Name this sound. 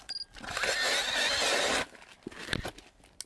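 ice auger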